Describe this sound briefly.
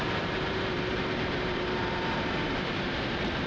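Kawasaki 1000 inline-four sport bike engine in sixth gear near 12,000 rpm at close to 280 km/h, heard from onboard under heavy wind rush. The steady high engine note holds.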